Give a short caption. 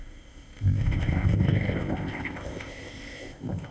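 Scuba diver breathing through a regulator underwater.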